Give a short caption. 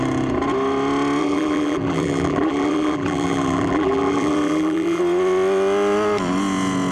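A 1000cc midget race car's engine heard from on board at racing speed.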